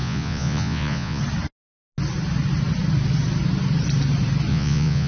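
A steady low rumble, like a running engine, with a complete cut-out of all sound for about half a second about one and a half seconds in, and a few faint short high chirps over it.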